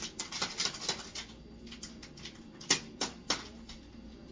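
Small handling noises of hands working at a stainless steel bowl: a quick run of light clicks and rustles, then three sharp clicks about three seconds in.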